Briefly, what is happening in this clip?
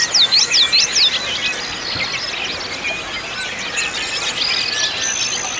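Morning chorus of many different birds singing and calling over one another.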